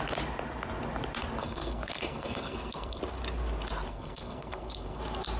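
A person biting off and chewing a strip of spicy, oily pressed-tofu snack, with irregular sharp clicks and smacks of the mouth.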